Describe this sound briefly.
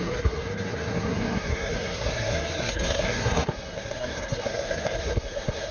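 Electric rental go-kart's motor whining under the driver.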